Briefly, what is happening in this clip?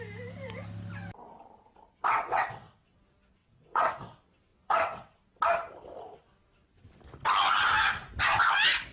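A dog barking: four short single barks.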